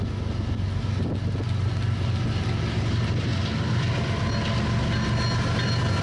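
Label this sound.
freight train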